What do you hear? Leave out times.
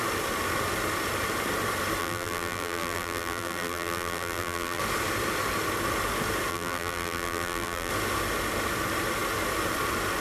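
Steady, even hiss of background noise with no distinct sounds in it.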